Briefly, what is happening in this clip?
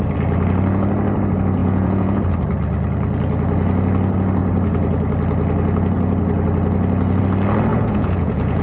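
Ford 302 (5.0 L) small-block V8 warming up after a cold start, heard at the exhaust.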